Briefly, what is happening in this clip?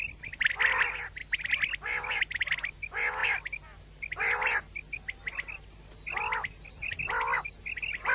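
Female common quail calling.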